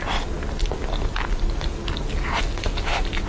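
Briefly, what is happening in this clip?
Close-miked chewing and mouth sounds of someone eating a soft, fruit-filled pastry, with irregular small clicks and smacks, picked up by a clip-on lapel microphone.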